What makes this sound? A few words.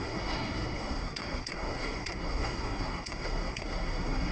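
computer mouse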